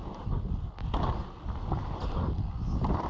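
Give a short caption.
Wind buffeting the microphone and mountain-bike tyres rolling fast over a dirt trail, with knocks and rattles from the bike on the bumps.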